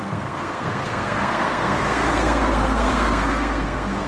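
A car passing by on the street, its engine and tyre noise swelling to a peak about three seconds in and then fading away.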